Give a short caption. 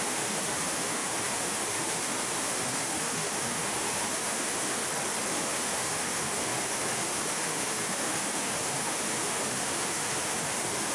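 Steady rush of flowing water from a stream.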